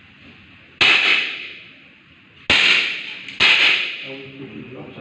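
Three sharp air pistol shots, the second and third close together, each ringing out with a hall echo.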